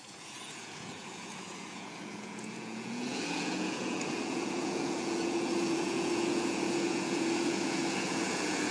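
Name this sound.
truck engine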